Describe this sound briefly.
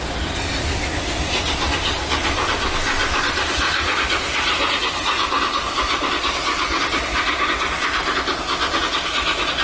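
LNER A3 steam locomotive Flying Scotsman, a three-cylinder Pacific, with its support coach rumbling and clattering over the rail joints as it coasts past.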